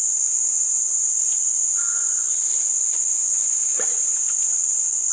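Steady, high-pitched drone of an insect chorus, with a short faint call about two seconds in and another near the end.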